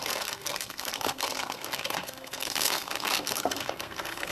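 Clear plastic bag crinkling as hands press and handle it: a run of crackles, with one louder crunch a little before the three-second mark.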